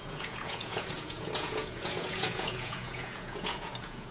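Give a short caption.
Tap water running into a stainless-steel kitchen sink as leafy greens are rinsed in steel bowls.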